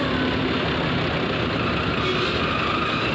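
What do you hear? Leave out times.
Hino RK-chassis coach's diesel engine running at low speed as the bus creeps up a steel ferry ramp, a steady heavy din with a faint whine over it.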